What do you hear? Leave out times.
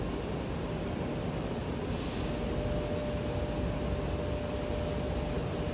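Industrial bakery machinery running: a loud, steady mechanical din with a thin constant whine through it, from a bladed dough-cutting machine and the production line around it.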